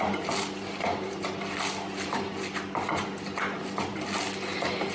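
A hand kneading ground kefta meat in a ceramic bowl: faint squishing with scattered light knocks against the bowl, about one a second.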